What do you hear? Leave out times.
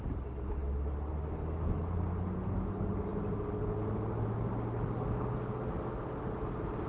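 Shelby GT500's supercharged V8 heard from inside the cabin under tyre and wind noise.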